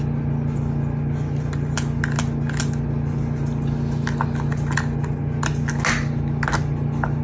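Irregular clicks and clacks of hard plastic as a Yorkshire terrier puppy noses at the lids and covers of a Spot Seek-A-Treat dog puzzle feeder, with one sharp clack about five and a half seconds in. A steady low hum runs underneath.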